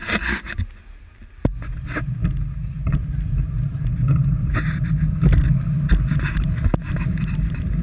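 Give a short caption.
Bicycle ride through city streets recorded on a handlebar-mounted action camera.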